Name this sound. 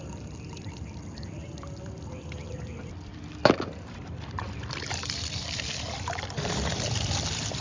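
pouring liquid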